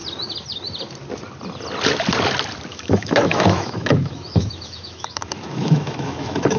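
Hooked smallmouth bass thrashing and splashing at the surface of shallow water, in several separate bursts of splashing.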